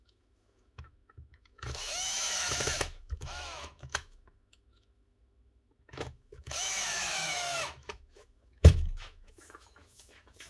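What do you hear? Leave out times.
Light clicks and handling knocks with two short whirring bursts.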